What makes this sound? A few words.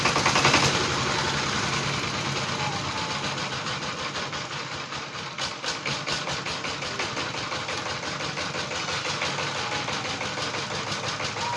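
engine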